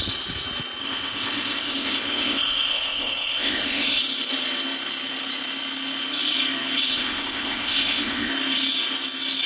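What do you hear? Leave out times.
DeWalt cordless drill driving a small abrasive grinding point, gouging out a crack in a cast-iron stove panel to prepare it for brazing. A steady motor hum runs under a scratchy grinding that comes and goes as the stone bears on the iron.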